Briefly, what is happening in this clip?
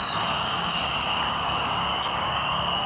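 A dense chorus of spring peepers: a steady, high-pitched wall of rapid peeps.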